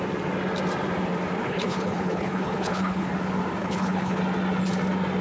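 Outdoor city ambience: a steady low engine-like hum that grows a little stronger about halfway through, over a general background wash, with light footsteps on pavement about once a second.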